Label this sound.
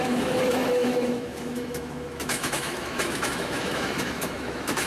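diesel train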